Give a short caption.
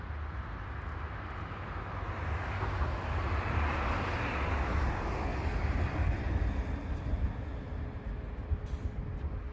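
Modern low-floor articulated tram approaching on grassed track.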